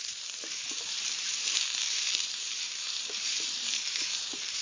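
Diced peppers, onions and garlic sautéing in hot chicken schmaltz in a carbon steel pan, a steady sizzle with a few small clicks and pops scattered through it as they are stirred.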